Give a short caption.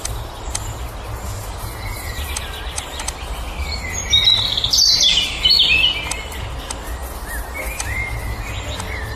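Birds chirping and calling over a steady low rumble.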